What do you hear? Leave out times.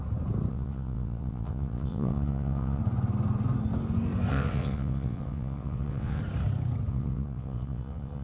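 Motorcycle tricycle riding through traffic.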